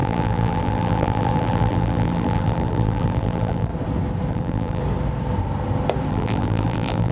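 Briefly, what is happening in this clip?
Boat engine running steadily: a low, even hum with a thin steady whine above it.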